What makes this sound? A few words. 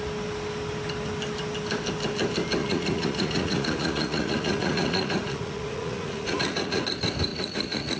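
lathe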